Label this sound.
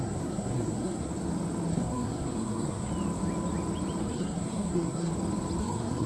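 insects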